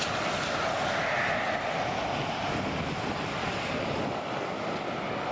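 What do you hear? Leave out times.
Airliner engines running steadily, growing gradually louder, with a slowly drifting engine tone over the roar.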